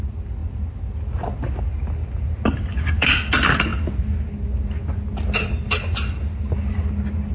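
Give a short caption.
Steel crucible tongs and a clay-graphite crucible clanking as they are set down after pouring aluminum.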